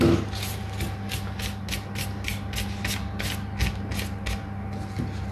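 Scissors snipping through macramé cotton cord fringe to cut out a leaf shape: a steady run of short crisp cuts, about three a second. A single thump about half a second in is the loudest sound.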